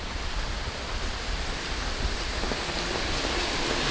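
Tropical rain falling steadily, a dense hiss of rain on surfaces, with a low rumble underneath.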